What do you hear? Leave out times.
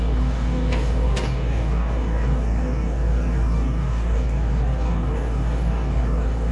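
Heavy diesel engine of a Sany excavator running steadily under work.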